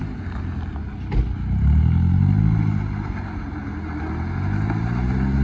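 Suzuki Jimny Sierra's 1.5-litre four-cylinder petrol engine pulling the lifted 4x4 over dirt mounds, revving up about one and a half seconds in and again near the end. A single thump about a second in.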